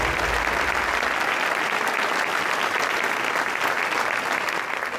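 Church congregation applauding, the clapping fading away toward the end.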